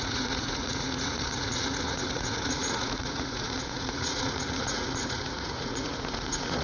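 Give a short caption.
Shielded metal arc (stick) welding with a 7018 electrode on a fill pass: the arc burns with a steady crackling hiss, over a low steady hum.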